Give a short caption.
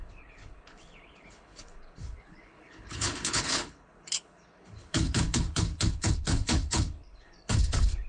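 Steel molding strips of a dome frame clicking and clanking as they are handled and bent by hand.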